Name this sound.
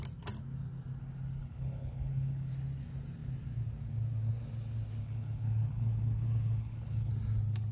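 engine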